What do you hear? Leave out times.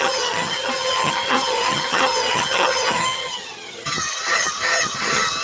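An electric power tool working wood.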